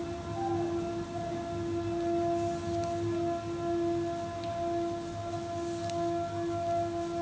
Soundscapes > Urban
Splott - Distant Horn - Wilson Street
A distant train horn, recorded from a garden on a Zoom H4N.
fieldrecording, wales